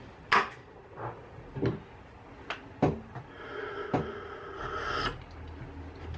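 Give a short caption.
A ceramic mug and plate being moved and set down on a wooden desk.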